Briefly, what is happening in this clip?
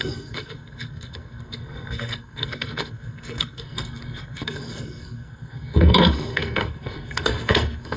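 Small, scattered clicks and taps of hands handling thin copper wires and a soldering iron on a tabletop.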